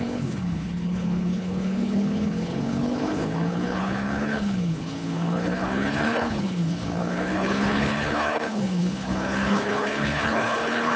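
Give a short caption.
Yamaha MT-07 parallel-twin engine run hard on a roller power dyno.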